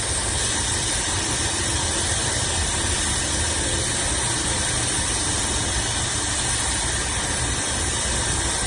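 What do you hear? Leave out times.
Stuart beam steam engine running on steam at 40 psi boiler pressure, with a steady hiss of steam.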